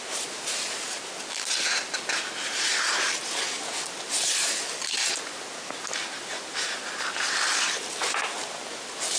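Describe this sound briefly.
Pages of a thick hardcover book being turned one after another: about ten short papery swishes and rustles.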